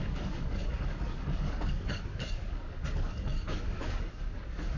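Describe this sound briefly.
Disneyland Railroad steam train rolling along the track, heard from aboard: a steady low rumble with irregular clicks and clacks from the wheels over the rails.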